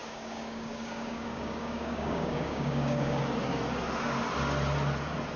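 A motor vehicle's engine running nearby, a steady low hum that grows louder through the middle and eases off a little near the end.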